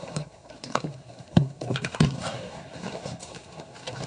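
Broken ceramic tile and thinset mortar being worked loose from a shower wall: several sharp knocks, the loudest about a second and a half and just over two seconds in, with scraping and crumbling of debris between.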